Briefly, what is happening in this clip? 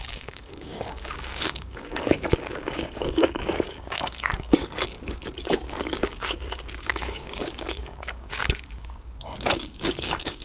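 Close-miked eating: biting into and chewing kimbap topped with chewy spicy jjolmyeon noodles, a dense run of sticky wet mouth clicks and smacks.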